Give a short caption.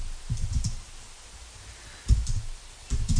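Typing on a computer keyboard.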